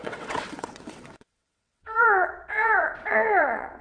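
A rustling noise for about a second and a half that cuts off suddenly, then a woman laughing out loud in three long peals, each falling in pitch.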